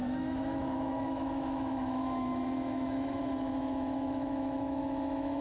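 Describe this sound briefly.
Brushless motors of a 6S six-inch FPV quadcopter (T-Motor F80 Pro 1900KV, spinning Gemfan 5042 propellers) giving a loud, steady whine at cruising throttle, wavering slightly in pitch.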